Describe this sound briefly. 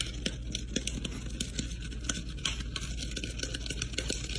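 Lovebird tearing and nibbling at the paper edge of a drink-mix sachet: an uneven run of small crinkles, rips and beak clicks on the paper.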